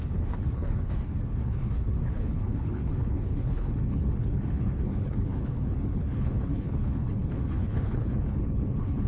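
Cabin noise of a Boeing 787-9 touching down and rolling out along the runway with its spoilers raised: a loud, steady low rumble of wheels and airflow.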